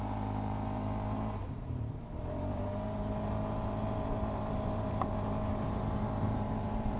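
Polaris Sportsman 570 ATV's single-cylinder engine pulling under throttle at trail speed, rising in pitch. The engine eases off briefly about one and a half seconds in, then pulls again and holds a steady pitch.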